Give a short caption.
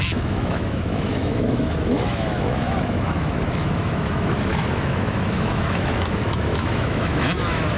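Engines of a large pack of dirt bikes and ATVs running together, with several revving at once so their pitches rise and fall over one another over a steady low rumble.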